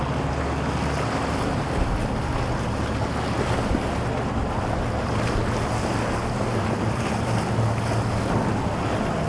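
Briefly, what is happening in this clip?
Outboard boat engines running in a steady low hum, with wind buffeting the microphone and the wash of choppy water.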